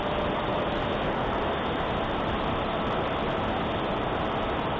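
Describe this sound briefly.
Reptile S800 flying wing's electric motor and propeller, recorded by the camera on board: a steady propeller whine over loud wind rush.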